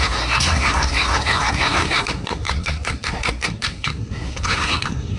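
Metal spoon scraping round a bowl and then rapidly clinking against its side while whisking egg and cornflour into a batter. About one and a half seconds in, the scraping gives way to quick taps, about six a second, for nearly two seconds.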